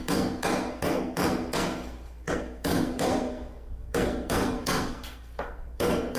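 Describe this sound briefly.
Hammer driving a chisel to chip ceramic wall tile and its mortar bed from around a shower valve.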